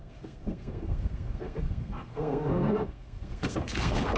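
Rushing wind and water noise on a handheld camera's microphone during a ride down a backyard water slide, with a wavering child's yell about halfway through and a burst of splashing near the end.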